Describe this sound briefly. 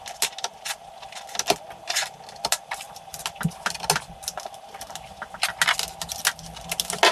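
Cables and plugs being handled and connected to the back of an Amstrad CPC464 home computer.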